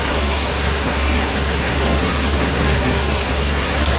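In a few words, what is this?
hum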